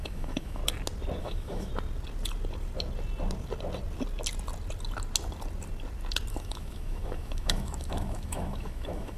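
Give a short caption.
Close-miked chewing of butter naan and butter chicken: wet mouth clicks and smacks through the whole stretch, with some crunching bites.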